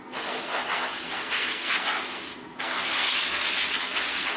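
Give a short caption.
Compressed-air blow gun hissing in long blasts as it blows sawdust off freshly CNC-cut wooden trays.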